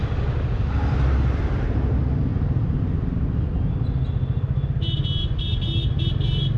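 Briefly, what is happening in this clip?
Yamaha FZ25's single-cylinder engine running steadily under way in city traffic, a constant low rumble.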